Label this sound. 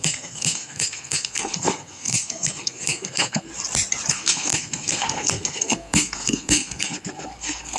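scissors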